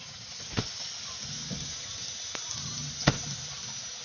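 Three short sharp knocks, the loudest a little past three seconds in, over a steady faint hiss.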